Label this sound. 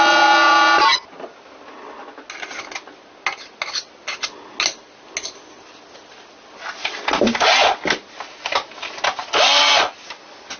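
lathe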